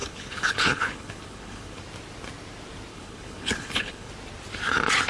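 Pages of a thick album photo book being turned by hand: a few short paper swishes and rustles, the loudest near the end.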